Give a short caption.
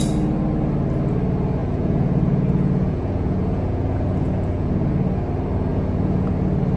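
Wooden chopsticks clicking against a ceramic bowl.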